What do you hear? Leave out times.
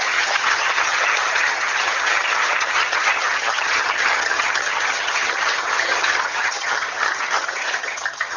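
Audience applauding.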